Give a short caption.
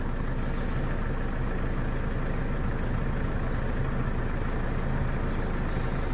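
A vehicle engine idling, a steady low hum that neither rises nor falls, with a few faint light ticks above it.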